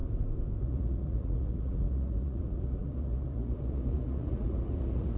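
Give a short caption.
Car driving at speed with steady low road and engine rumble inside the cabin.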